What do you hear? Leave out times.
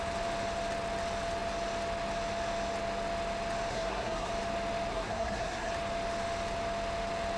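Steady hiss of recording background noise with a faint constant hum tone running under it, no events or changes.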